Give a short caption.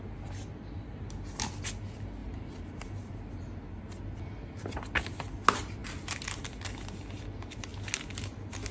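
Cardboard box and plastic packaging being handled: rustling, crinkling and scattered light clicks.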